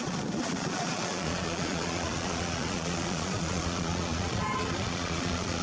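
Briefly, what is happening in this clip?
ATR 72 twin-turboprop airliner on final approach.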